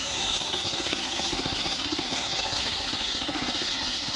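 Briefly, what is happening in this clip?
Engine-driven homemade bench circular saw ripping teak logs lengthwise: the large blade's cutting noise over the engine's steady running.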